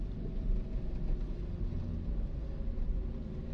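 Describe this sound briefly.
Car driving uphill, heard from inside the cabin: a heavy, steady rumble of engine and road noise, the engine note rising and falling a little.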